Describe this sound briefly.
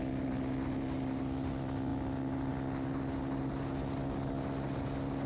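A 150 cc single-cylinder motorcycle engine, bored out with a 190 cc big-bore kit, running at a steady cruise.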